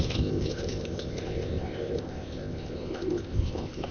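Water jetting from a hand-held hose and splashing onto potted plants, their soil and leaves: a steady rush of spray.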